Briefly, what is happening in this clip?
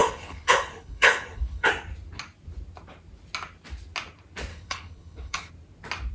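Small decorations handled on a wooden shelf.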